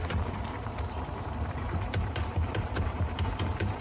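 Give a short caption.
Ramyeon broth boiling in a pan on a gas stove.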